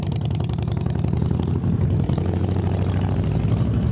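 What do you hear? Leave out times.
2007 Harley-Davidson Dyna Street Bob's V-twin through Vance & Hines Short Shots exhaust, a loud steady rumble at low speed and at idle. Its pitch rises and falls several times as the throttle is opened and closed.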